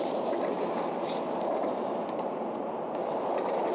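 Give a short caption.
Road traffic rumbling steadily across the concrete bridge deck overhead, swelling and easing as vehicles pass, with a few sharp clacks.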